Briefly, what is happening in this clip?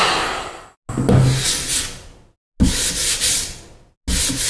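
Black+Decker KX1800 heat gun blowing hot air steadily to dry water-based paint on a board.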